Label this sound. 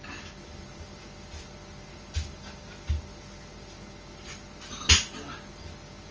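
knock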